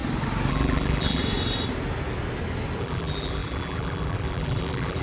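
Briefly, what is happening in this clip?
Busy street traffic: motorcycles and cars running steadily past, with a few short, high horn toots.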